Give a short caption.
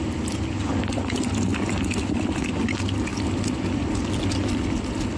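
Small live fish flapping and wriggling in a mesh keep net, giving scattered light taps and rustles, over a steady low rush of river water.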